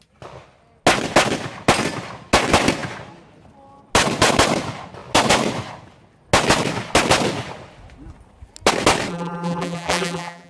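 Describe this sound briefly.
Pistol shots fired in quick strings during a practical-shooting (IPSC) stage, with short pauses between strings as the shooter moves and reloads.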